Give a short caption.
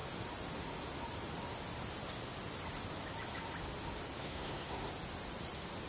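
Night insect chorus of crickets: two steady, high continuous trills.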